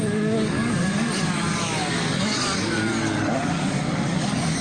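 Several motocross bikes' engines running together, their pitch rising and falling as the riders open and close the throttle on the track.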